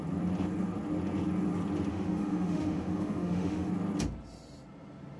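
Warco WM250V lathe running slowly under power feed on a thread-cutting pass, giving a steady hum with several held tones from its drive and change gears. About four seconds in there is a sharp click, and the running sound drops away as the machine is stopped.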